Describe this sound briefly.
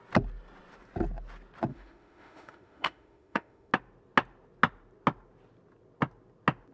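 Sharp single chopping strikes of a blade into a birch pole, irregularly spaced and about two dozen in all.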